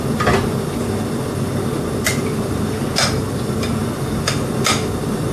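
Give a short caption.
Metal kitchen tongs clicking and tapping against a glass bowl and a roasting tray as chicken drumsticks are lifted and set down: about six sharp clicks.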